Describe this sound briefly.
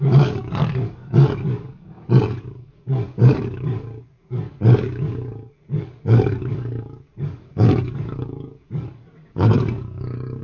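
Lions giving a territorial roaring bout. It opens with several long, deep roars.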